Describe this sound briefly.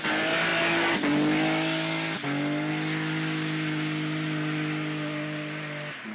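BMW E28 doing a burnout.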